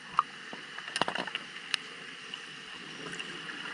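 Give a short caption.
Underwater ambience picked up through a camera housing on a deep dive: a steady hiss.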